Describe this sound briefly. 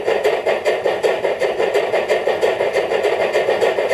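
Sound module of a KISS large-scale model of the Harz Brockenlok class 99.23 steam locomotive playing steam exhaust chuffs from its loudspeaker.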